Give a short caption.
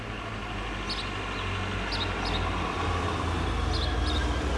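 A few short bird chirps over a low rumble of road traffic that slowly grows louder.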